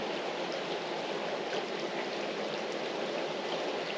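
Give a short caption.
Steady rain falling on tiled roofs and garden foliage, an even hiss with a few louder drips and ticks here and there.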